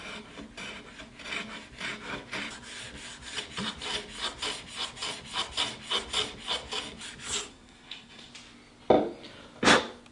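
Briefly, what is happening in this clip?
Shop-made wooden router plane paring the floor of a half-lap joint in repeated short scraping strokes.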